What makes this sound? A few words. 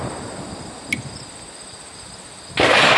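gunshot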